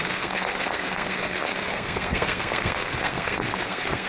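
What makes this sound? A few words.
bird wings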